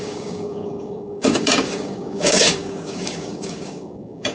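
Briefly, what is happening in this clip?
Small machined metal spacers and a bent sheet-metal bracket clinking and scraping as they are set down and moved about on a steel workbench.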